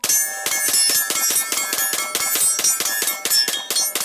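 Sig P320 pistols fired in rapid strings at steel targets, shots coming about six a second, with the struck steel plates ringing on between them. The shooting starts about a quarter second in.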